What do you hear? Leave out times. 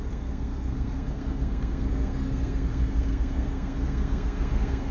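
Steady low rumble and hum of a car idling, heard inside the cabin.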